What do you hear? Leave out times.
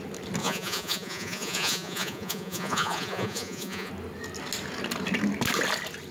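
Water splashing and dripping as hands squeeze and slosh water balloons in a shallow tub of water, with scattered small splashes and clicks.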